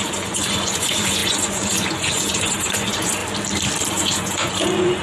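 Water pouring steadily from a plastic jug into a pan of chopped bottle gourd pieces, splashing faintly over the vegetables, with a small click near the end.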